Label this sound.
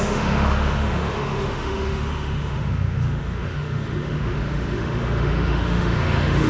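traffic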